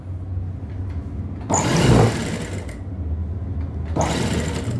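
Industrial sewing machine stitching in two runs of about a second each, the first just under two seconds in and the second about four seconds in, with the motor humming steadily in between.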